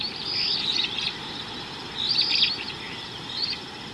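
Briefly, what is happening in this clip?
Wild birds chirping and calling in irregular bursts over a steady insect hum and outdoor hiss.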